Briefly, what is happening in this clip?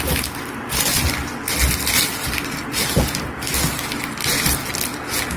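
Gloved hands rolling and pressing a gimbap roll: irregular crinkling and rustling of the dried laver sheet and disposable gloves.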